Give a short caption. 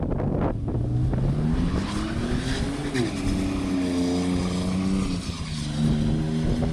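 Pickup truck engine revving hard over and over, its pitch climbing and falling several times with long stretches held high, while the tires spin on wet asphalt.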